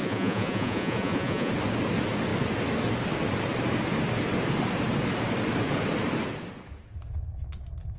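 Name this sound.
waterfall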